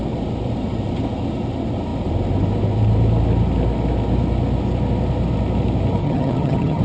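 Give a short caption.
Running noise inside a diesel express train.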